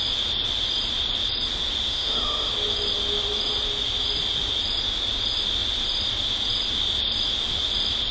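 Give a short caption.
Crickets singing: a steady, unbroken high-pitched trill, with a faint regular chirp just above it. Now and then a faint lower call slides down in pitch.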